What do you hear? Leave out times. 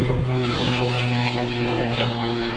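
Piston engine and propeller of an aerobatic biplane built on the Pitts Special, running hard through a manoeuvre.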